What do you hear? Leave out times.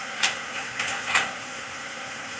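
Flatbed tow truck's engine idling steadily while the broken-down pickup is unloaded from its tilted bed.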